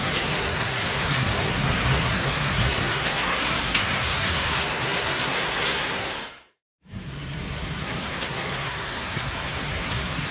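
Steady rain falling, with sharp ticks of single drops hitting close by now and then. The sound cuts out for a moment about six and a half seconds in, then the rain goes on.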